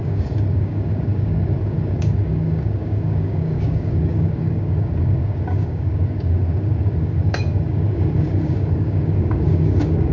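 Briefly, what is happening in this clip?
Kitchen knife slicing raw chicken breast on a wooden cutting board, the blade giving an occasional light tap on the board, over a steady low hum.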